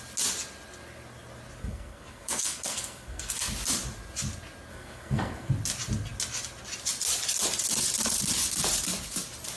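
A cockatoo's claws clicking and tapping irregularly on a hard laminate floor as it walks and hops about, with a few soft thumps.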